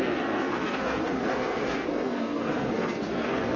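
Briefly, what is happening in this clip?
Several NASCAR Xfinity Series stock cars' V8 engines running together as the field circles the track. Their pitches glide up and down as cars pass.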